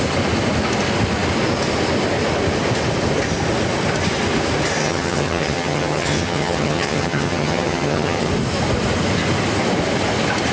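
Metre-gauge Harz narrow-gauge railway train running downhill: a steady, loud rumble of coach wheels on the rails, with irregular clicks from the rail joints.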